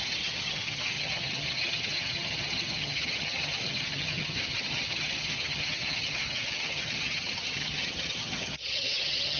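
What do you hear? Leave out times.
Ground-level jet fountains spraying up and splashing down onto wet paving: a steady hiss of falling water.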